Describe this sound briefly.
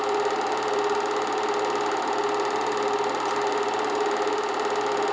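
8mm film projector running: an even, unchanging mechanical whir.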